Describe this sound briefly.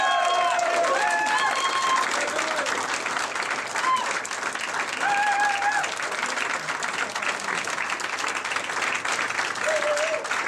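A crowd applauding steadily, a dense run of many hands clapping.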